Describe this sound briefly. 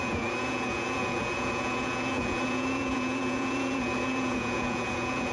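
Countertop blender motor running at high speed, pureeing frozen fruit with yogurt and honey.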